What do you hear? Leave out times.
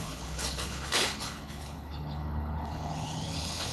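Small electric motors and rotors of a toy infrared RC helicopter whirring steadily.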